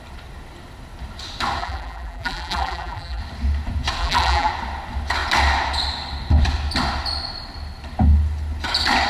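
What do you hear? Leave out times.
Squash rally.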